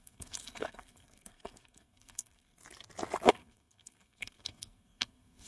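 Foil trading-card pack wrapper being torn open and crinkled, in short crackling bursts. The loudest comes about three seconds in, and there are a few small crinkles near the end.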